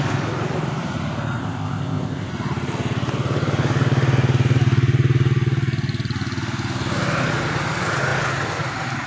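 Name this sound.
motor vehicle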